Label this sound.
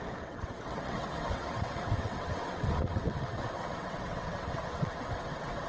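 tractor engine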